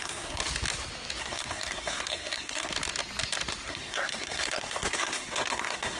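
Irregular sharp clicks and knocks, several close together at times, over a low background hiss.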